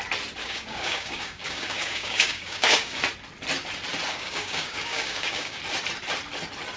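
Hands handling a mouse and keyboard and their packaging: rustling with scattered small clicks, and two louder knocks about two and a half seconds in.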